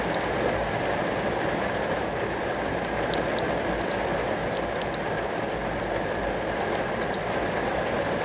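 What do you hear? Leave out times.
Rain falling onto glass: a steady, even rush with occasional faint ticks of single drops.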